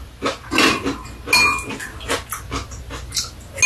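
Metal spoons and chopsticks clinking against ceramic bowls during a meal of soup, with eating and slurping noises between the clinks. The sharpest clink, with a short ring, comes near the end.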